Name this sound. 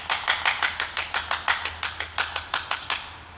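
hand clapping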